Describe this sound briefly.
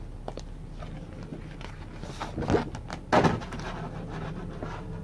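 A stiff paper calendar page being flipped over by hand.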